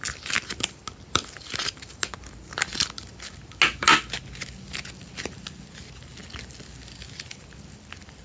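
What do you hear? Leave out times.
Soft modelling clay being squeezed and pulled apart by hand, a crackly, crinkly tearing sound of many quick small snaps.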